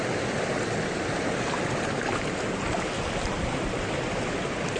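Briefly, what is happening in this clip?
Shallow river water flowing over stones, a steady rush, with a few faint ticks.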